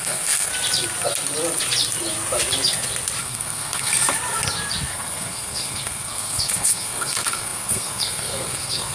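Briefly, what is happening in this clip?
Scattered clicks and knocks of PVC pipe and plastic fittings being handled and fitted together by hand, over a steady high-pitched whine.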